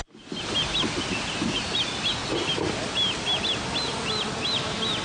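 A small bird singing a run of short, high chirps. They come irregularly at first, then quicker and evenly spaced, about four a second, in the second half, over faint outdoor background noise.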